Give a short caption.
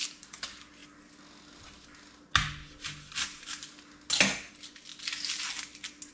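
Dry, papery onion skin crackling and tearing as it is peeled off a white onion by hand, in repeated rustles, with about six sharp knocks of the knife and onion against a plate.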